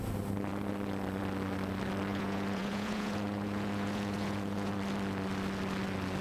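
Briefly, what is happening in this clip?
Quadcopter motors and propellers whirring steadily, heard from the camera on the drone itself, the pitch stepping up or down a few times as the drone changes speed.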